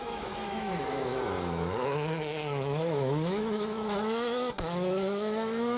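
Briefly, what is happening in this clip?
Rally cars passing one after another at full speed, starting with an M-Sport Ford Fiesta WRC: their 1.6-litre turbocharged four-cylinder engines rev hard, their pitch climbing and dropping with each gear change.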